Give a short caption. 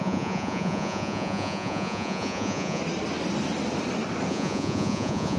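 Formation of military jets, including Sukhoi Su-30MKM fighters, flying over with a steady jet engine roar.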